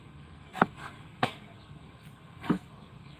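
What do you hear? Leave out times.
Cleaver chopping through an eggplant onto a plastic cutting board: about five sharp knocks, unevenly spaced.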